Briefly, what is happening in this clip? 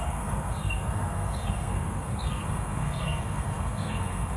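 Outdoor garden ambience.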